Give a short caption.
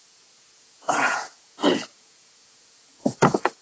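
A 25-horsepower outboard motor is pull-started by its recoil cord. A few soft handling sounds and clicks come first.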